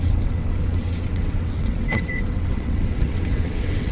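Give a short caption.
Steady low outdoor rumble while a car's key fob buttons are pressed and held for a remote start.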